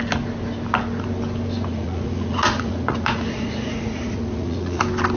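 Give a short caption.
Scattered plastic clicks and taps as a chainsaw's side cover is seated over the bar and chain.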